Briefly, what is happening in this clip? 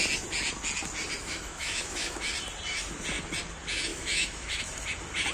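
Birds calling.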